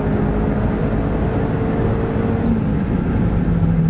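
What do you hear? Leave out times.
A race-prepared car's engine heard from inside the cabin.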